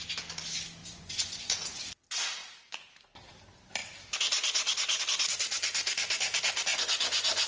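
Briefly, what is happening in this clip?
Abrasive work on metal sword-hilt fittings.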